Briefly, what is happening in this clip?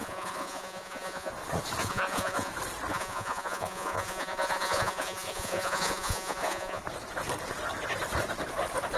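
Several dogs play-wrestling in grass, panting hard, with scuffling and rustling as they tumble over each other.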